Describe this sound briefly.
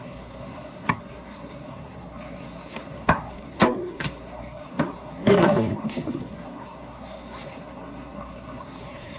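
Water running steadily into a stainless steel sink, with a steady hum underneath.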